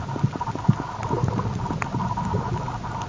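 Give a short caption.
Muffled underwater noise picked up by a compact camera sealed in a soft plastic waterproof pouch: a steady low rumble with many scattered small clicks and crackles.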